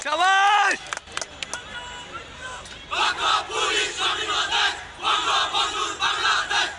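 Police trainees shouting in unison during a PT drill: a single loud drawn-out shout about half a second in, then from the middle a rhythmic chorus of many voices shouting together, about two shouts a second, with another loud shout near the end.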